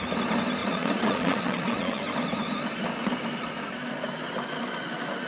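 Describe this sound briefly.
Electric motor and gearbox of an RC rock crawler whirring as it drives.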